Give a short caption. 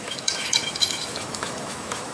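Scattered light clicks and taps as a wooden table leg is turned on a stool and brushed with paint.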